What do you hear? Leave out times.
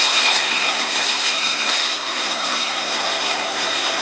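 Jet aircraft engine running steadily.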